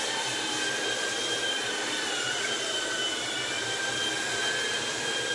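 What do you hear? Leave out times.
Two electric wall-putty sanders with dust-collection hoses running steadily against a ceiling: a whirring motor-and-fan noise with whines that wander in pitch as the sanding heads are pressed and moved.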